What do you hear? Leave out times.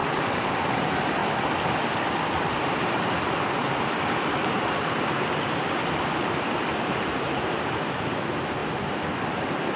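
Shallow creek rushing over rock ledges and small rapids.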